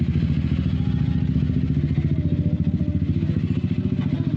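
A small engine idling steadily close by, with a fast, even pulsing beat.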